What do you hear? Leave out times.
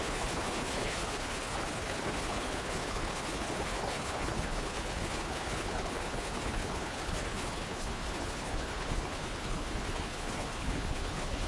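Rushing white water of a mountain river tumbling over boulders below a cascade: a steady, even rush of water with no breaks.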